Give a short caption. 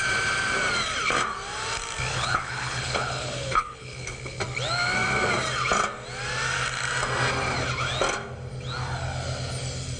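Corded electric screw gun driving screws into galvanized steel framing: its motor whine rises and falls in pitch again and again as it spins up and loads, with short breaks between screws.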